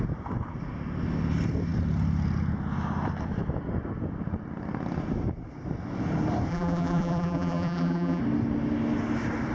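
Steady low drone of a Rhine cargo ship's diesel engine running hard at full power while towing a grounded vessel free.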